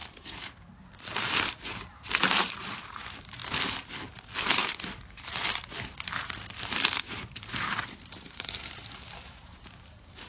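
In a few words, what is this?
crunchy slime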